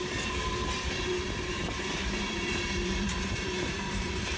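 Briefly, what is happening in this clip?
Freight cars of a passing train rolling by, steel wheels rumbling and clattering over the rails. Short whining tones come and go throughout.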